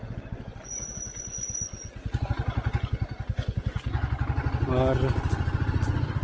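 Single-cylinder motorcycle engine pulsing at low revs. It eases off, then picks up again from about two seconds in as the throttle reopens. A thin high whistle sounds briefly about a second in.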